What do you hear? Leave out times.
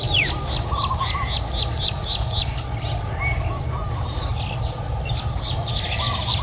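Birds calling in the open.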